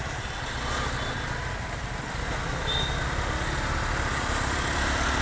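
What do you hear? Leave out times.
Suzuki GSX-R sport motorcycle running under way in town traffic.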